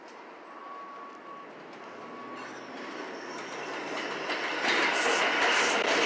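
New York City subway train arriving on an elevated line, growing steadily louder as it approaches, then loud from about four and a half seconds in as the cars come alongside. The wheels clatter over the rail joints, with a faint steady whine from the train before it draws close.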